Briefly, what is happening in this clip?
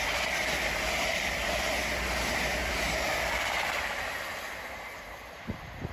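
LNER Azuma electric high-speed train passing close by.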